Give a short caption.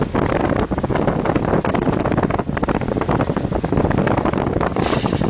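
Wind buffeting the microphone over a steady rumble of running noise, while driving alongside a moving freight train.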